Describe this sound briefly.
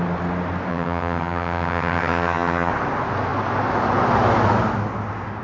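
Cars passing on a street: two swells of engine and tyre noise.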